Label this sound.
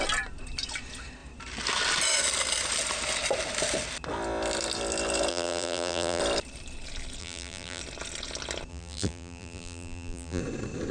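water pump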